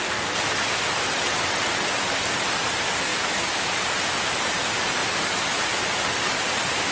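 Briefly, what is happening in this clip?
Steady rain, an even hiss that holds the same level throughout.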